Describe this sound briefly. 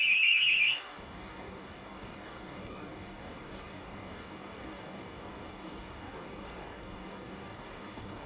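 Fire alarm sounder being tested.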